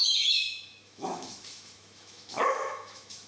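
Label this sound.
dog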